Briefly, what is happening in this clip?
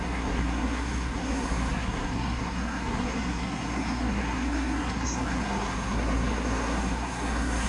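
Menzi Muck M335 spider excavator's engine and hydraulics running steadily, heard from inside the cab as the boom and arm work.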